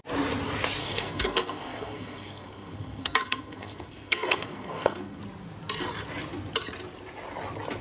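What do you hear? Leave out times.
A spatula scraping and knocking against a metal pot as chicken pieces are stirred through a wet masala, in short, irregular strokes.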